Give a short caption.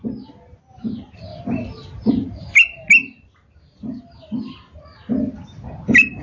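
Female yellow-vented bulbul (trucukan) calling.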